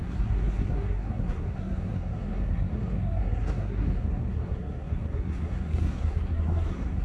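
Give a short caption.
Scania K230UB city bus under way: its five-cylinder diesel engine rumbles steadily while a fainter whine rises and falls in pitch several times as the bus speeds up and slows, with a few faint rattles.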